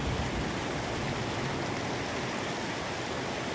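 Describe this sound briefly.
Heavy hail and rain pelting down steadily on the beach, terrace and furniture, loud and unbroken.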